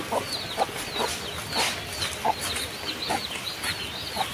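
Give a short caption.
Birds calling.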